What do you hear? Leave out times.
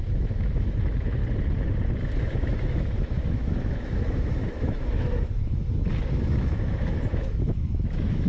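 Steady wind noise buffeting the microphone of a mountain bike's onboard camera as the bike rolls fast down a dirt trail, with the knobby tyres rumbling over the dirt underneath.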